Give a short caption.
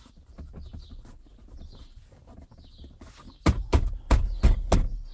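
A hand patting and knocking on the plastic rear of a Maxus T60 pickup's centre console.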